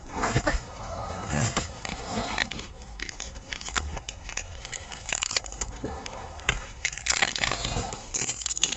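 Fabric of a beekeeping suit and veil rustling and crinkling as the veil is put on and fastened, in irregular scrapes and rasps, with louder ones at the start and near the end.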